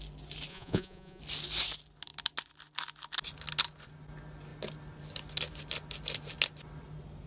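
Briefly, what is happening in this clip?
A metal spoon clinking and scraping against a glass bowl while mashing avocado.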